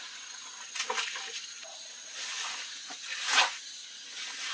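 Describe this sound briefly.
A shovel and hand tool scraping through dry soil and sand on a plastic tarp.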